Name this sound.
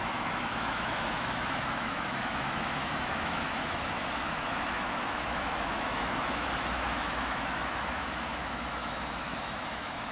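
traffic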